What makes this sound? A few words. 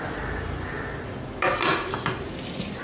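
water tap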